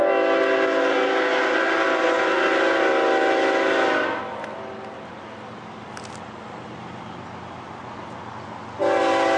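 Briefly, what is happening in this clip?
Air horn of an approaching freight locomotive, CSX GE ES44AH 3243 leading an empty coal train, sounding for a road crossing.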